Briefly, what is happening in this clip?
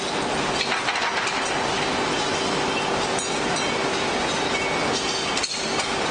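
Steady, loud din of a leaf spring quenching machine and its workshop: a constant hum with irregular metal clanks as hot leaf springs are handled with tongs and loaded into the press.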